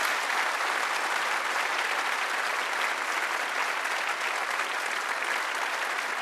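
Audience applauding steadily in a large hall, the clapping cutting off suddenly near the end.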